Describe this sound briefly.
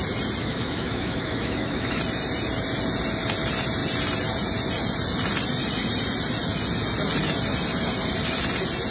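A parked jet airliner's turbine running: a loud, steady roar with a faint constant high whine.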